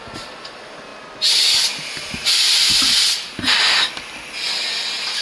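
Compressed air hissing from a train's air system in four loud bursts of about a second each, followed by a couple of short metallic knocks near the end.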